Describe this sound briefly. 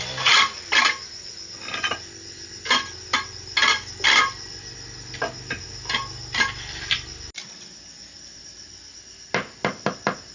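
Insects droning in a steady high tone throughout.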